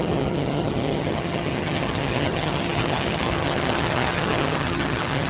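Steady, even wash of ocean surf on a sandy beach, with wind on the microphone.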